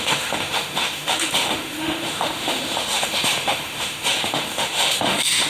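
Metal ladle scraping and tapping against a metal pressure cooker while thick, soft pongal is scooped out and served: a run of light, irregular clicks, with a louder knock about five seconds in.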